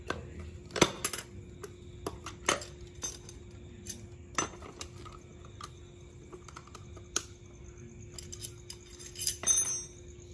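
Metal hand tools and parts clinking and knocking against each other in a dozen or so sharp, irregular strikes, over a faint steady hum.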